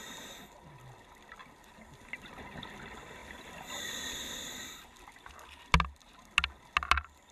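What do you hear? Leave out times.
Scuba diver breathing through a regulator.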